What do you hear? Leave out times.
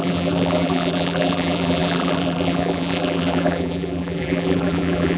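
Freight train passing close by.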